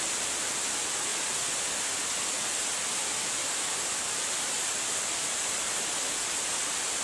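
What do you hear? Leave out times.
Small waterfall splashing down a rock face: a steady, even rush of falling water.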